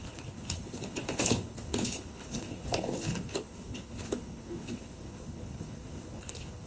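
Box and packing material being handled: irregular rustling, scraping and light knocks, the loudest about a second in.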